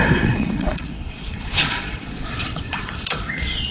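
Spinning rod and reel being handled: a faint click about a second in and a sharper click about three seconds in, over a quiet open-air background.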